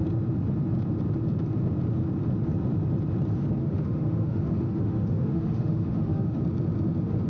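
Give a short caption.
Boeing 777-200 twin-jet engines heard from inside the cabin during the climb after take-off: a loud, steady roar with a low hum and a faint steady whine above it.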